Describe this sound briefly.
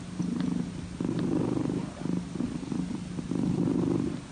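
Soft, close-up cat purring, a low rumble that swells and fades in slow, regular pulses, while newborn kittens nurse from their mother.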